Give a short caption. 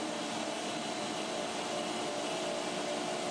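CM-PRD 120 two-stage plastic recycling pelletizing line running: extruder and strand pelletizer give a loud, steady machine drone with several constant humming tones over a broad hiss.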